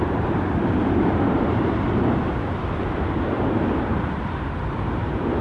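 Air Canada Boeing 787-9 jet airliner on its arrival, its engines making a steady rumble with no sudden changes.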